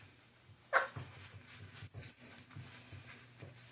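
Baby squirrel monkey calling: a short, faint squeak about a second in, then a louder, very high-pitched call lasting about half a second.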